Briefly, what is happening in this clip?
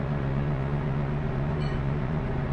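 Heavy tow truck's diesel engine running with a steady, even drone.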